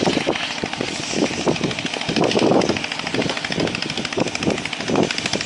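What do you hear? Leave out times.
Small waves lapping and slapping against the hull of a small fishing boat in irregular splashes, over a steady high hiss.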